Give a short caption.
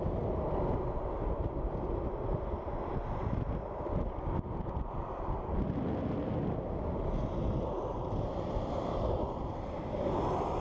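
Longboard wheels rolling fast over asphalt, with heavy wind buffeting on the microphone.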